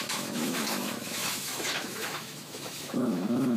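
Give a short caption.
Small terrier-mix dog making faint whining, moaning vocalizations that rise and fall in pitch. They come in three bouts.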